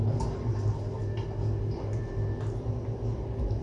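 Wooden spatula scraping and lightly tapping a non-stick frying pan while saucy kebab pieces are lifted out and set down on flatbread, a few faint clicks. A steady low hum runs underneath.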